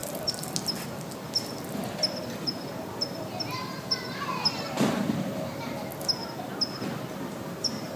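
Outdoor ambience: a short, high chirp repeats about twice a second, pausing briefly past the middle. A few other quicker, falling bird calls come in around the middle.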